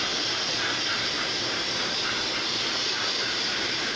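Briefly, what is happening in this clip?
Hornby OO-gauge 8F model locomotive and its wagons running on the layout track.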